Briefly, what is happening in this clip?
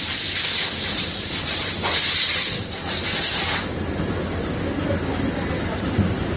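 A steady low rumble.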